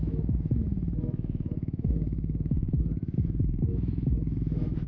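Engine of the tow vehicle running steadily at speed as it pulls a wakeboarder on a rope, with a rapid, even throb.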